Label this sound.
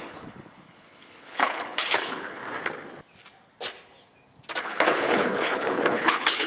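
skateboard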